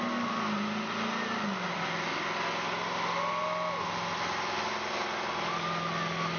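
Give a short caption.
Pickup truck doing a burnout.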